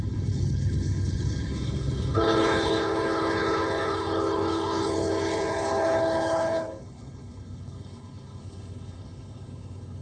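Norfolk Southern freight train's lead diesel locomotive rumbling up to a road crossing, then sounding its air horn in one long blast of about four and a half seconds that cuts off sharply. After that comes the quieter rumble of the locomotives and cars passing over the crossing.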